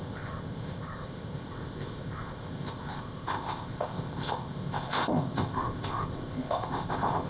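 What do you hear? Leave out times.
Chunky wax crayons clicking and clattering against a clear plastic cup, a cardboard crayon box and the tabletop as a toddler handles them.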